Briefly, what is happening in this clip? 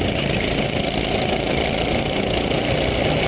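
Go-kart engine running steadily under power while racing, heard up close from on board the kart.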